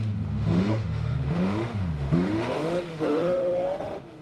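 BMW 1M Coupé rally car's engine revving hard under acceleration, its pitch climbing and dropping several times as it changes gear, with a brief lift off the throttle near the end before it picks up again.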